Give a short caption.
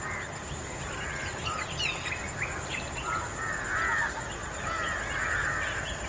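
Wild birds calling in the forest: many short chirps, whistles and caw-like calls overlap over a steady high-pitched hum.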